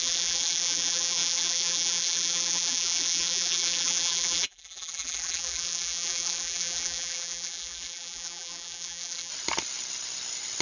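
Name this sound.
hiss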